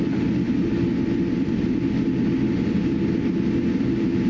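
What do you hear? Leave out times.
Steady cabin noise inside a Boeing 787-8 taxiing on the ground after landing: a low, even rumble from the engines at idle and the cabin air system, with faint steady tones above it.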